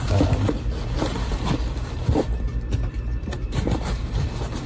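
Foam packing peanuts rustling as hands dig through them in a cardboard box, with irregular handling clicks and two sharper taps.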